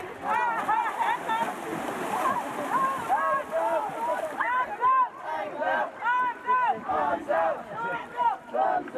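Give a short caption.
Many children's voices shouting and yelling over one another, with splashing water.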